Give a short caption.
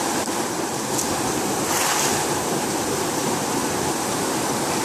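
Steady rushing of turbulent water pouring out through a concrete dam's open gates.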